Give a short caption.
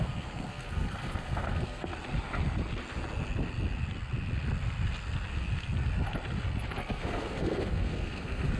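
Wind buffeting the microphone of a camera carried on a moving mountain bike, a steady low rumble with frequent small knocks and rattles from the bike over rough ground.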